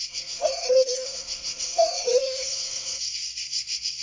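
Crickets chirring steadily, with a bird calling a falling two-note hoot twice.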